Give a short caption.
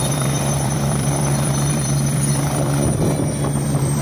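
Helicopter approaching and landing: steady rotor and turbine noise with a thin high turbine whine.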